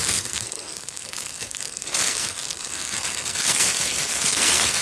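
Plastic bag crinkling and rustling as it is handled, with a few sharper crackles, while a freshly caught loach is put into it.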